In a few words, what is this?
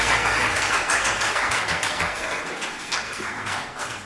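applause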